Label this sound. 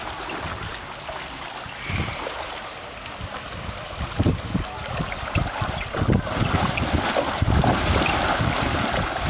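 water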